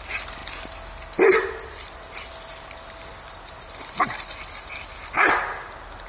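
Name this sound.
dog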